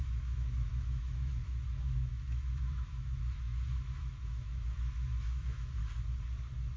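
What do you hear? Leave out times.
Wind buffeting the microphone: a steady low rumble with a faint hiss above it and a few faint clicks.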